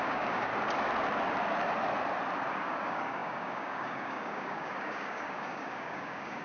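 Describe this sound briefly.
Road traffic.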